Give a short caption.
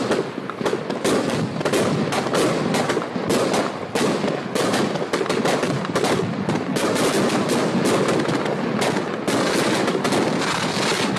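Celtic Fireworks '10 Out of 10' 100-shot, 25 mm firework barrage cake firing.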